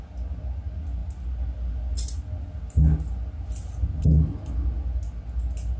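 Light metallic clicks and chain jingles as the bent wire loops of a metal wire puzzle and its small chain are handled and slid against each other. Two dull thumps, the loudest sounds, come near the middle, a little over a second apart.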